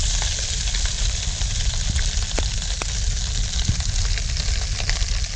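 Pot of cow intestines in turmeric-yellow water boiling over a wood fire: a steady sizzling hiss with scattered small pops and crackles.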